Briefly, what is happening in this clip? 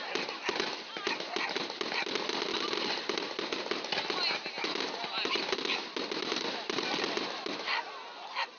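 Fireworks display.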